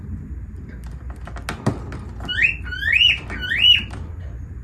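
Lovebird in a wire cage giving three loud rising chirps in quick succession, about halfway through. Before them come a few sharp clicks as it bites at the cage wire.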